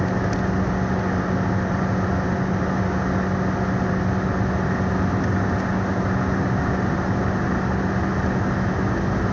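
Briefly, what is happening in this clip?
Tata Manza's 1.4-litre Safire 90 four-cylinder petrol engine droning at high revs, near 5,500 rpm, while the car holds about 150–160 km/h close to its top speed. It is heard inside the cabin, mixed with wind and road noise. The pitch stays steady throughout.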